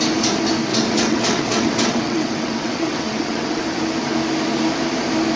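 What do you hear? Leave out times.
Steady drone of running machinery in a ship's engine room, with a constant deep hum that does not change.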